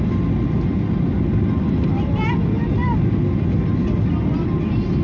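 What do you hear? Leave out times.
Cabin noise of a jet airliner descending on approach, heard from a window seat: the engines and rushing air make a loud, steady low hum at an even level. Faint passenger voices talk underneath.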